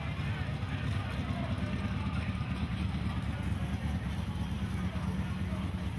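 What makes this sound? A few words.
car engine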